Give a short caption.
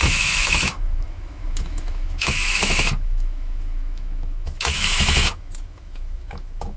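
A screwdriver backing small screws out of a smartphone's midframe.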